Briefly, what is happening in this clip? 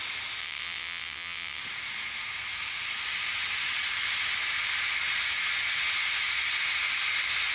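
Steam locomotive hissing as steam blasts out from its open cylinder cocks while it starts to move, a steady rushing hiss with no chuffing beat.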